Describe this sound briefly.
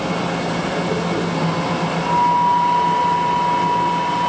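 Junker BUAJ 31 CNC universal cylindrical grinder running under power: a steady machine hum and hiss.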